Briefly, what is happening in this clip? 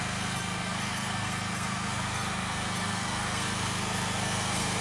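An engine running steadily at a borehole, loud and constant, while water gushes from the discharge pipe.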